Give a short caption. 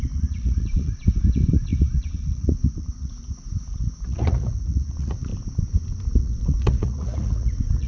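Wind buffeting the microphone and water slapping around a bass boat's hull, over a steady high insect drone.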